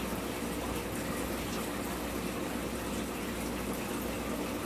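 Steady rush of running water from aquarium filtration, with a low steady hum underneath.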